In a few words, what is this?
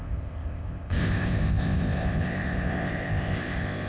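car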